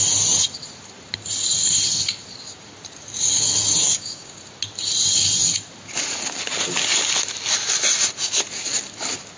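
Steel blade of a grafting knife being drawn across a wet whetstone: four slow, even sharpening strokes with a hissing scrape, then a run of shorter scrapes and clicks as the knife is handled, before it falls quiet.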